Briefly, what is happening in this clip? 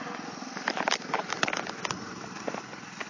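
Handheld recording moving outdoors: irregular small knocks and rustles over a steady rush of background noise.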